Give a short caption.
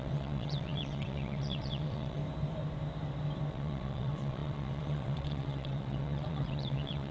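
Steady low motor hum, unchanging throughout.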